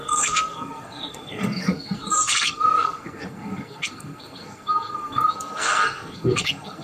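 Bird chirping in short, sharp calls that fall in pitch, the loudest about half a second, two and five and a half seconds in. The sound drops out briefly just before the end.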